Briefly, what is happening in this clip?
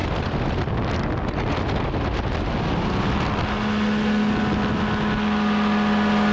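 Paramotor trike's engine and propeller during takeoff.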